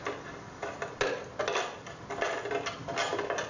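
Plastic snap-in gutter guard being handled and clipped onto a roof gutter: irregular plastic clicks and clatter, with one sharp snap about half a second in.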